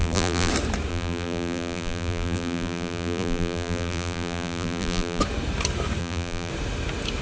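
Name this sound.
scraping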